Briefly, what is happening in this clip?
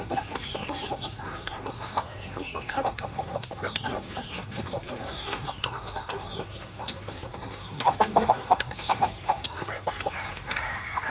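Domestic chickens clucking faintly and off and on, over soft clicking and smacking sounds of hands tearing and mouths chewing cooked chicken.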